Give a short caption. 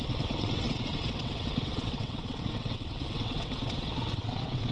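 Off-road dirt bike engine running steadily under load as the bike rides a rough dirt trail, with scattered sharp knocks from the bike over the terrain.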